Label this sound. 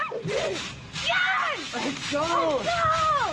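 trampoline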